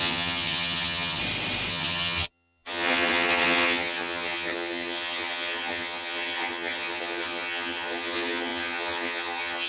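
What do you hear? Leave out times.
Automatic bottle labelling and filling line machinery running. First comes a steady machine hum from the labeller conveyor.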